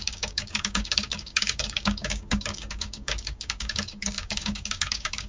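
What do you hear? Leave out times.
Fast typing on a mechanical keyboard fitted with Outemu Silent Ocean silent linear switches, a muted, dampened keystroke sound with no click.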